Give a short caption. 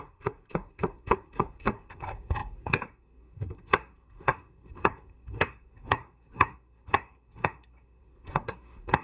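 Chef's knife cutting an onion and green onion on a wooden cutting board: a run of sharp knife strikes on the board.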